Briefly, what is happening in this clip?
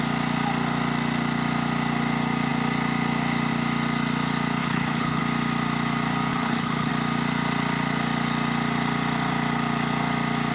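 Small petrol engine of a portable irrigation water pump running steadily, pumping water through its hoses.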